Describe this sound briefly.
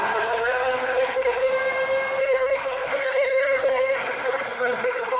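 Arena goal siren sounding for a goal.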